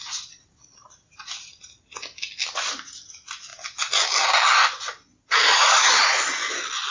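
Small hand-held paper cutter slicing a sheet of origami paper along its diagonal crease in two long strokes, the second one longer and louder. Before them come a few light rustles and clicks as the paper is handled.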